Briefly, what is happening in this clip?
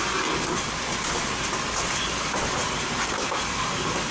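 Scattered short clicks and ticks at irregular intervals over a faint steady hiss.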